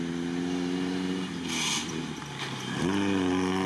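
Jeep Cherokee XJ engine under hard throttle as the truck drives past close by, growing louder as it approaches. About two and a half seconds in the revs dip briefly, then climb again and hold.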